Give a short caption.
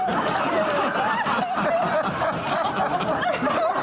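Audience laughing and chuckling, with voices talking over it.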